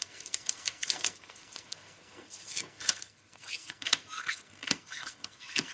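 Trading cards from a just-opened booster pack being handled and flicked through, a run of crisp clicks and snaps, with a loud crinkle of the foil wrapper right at the start.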